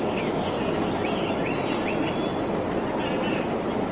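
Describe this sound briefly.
Wild birds calling and singing, short chirps, whistled notes and quick falling trills scattered throughout, over a steady, dense background rush.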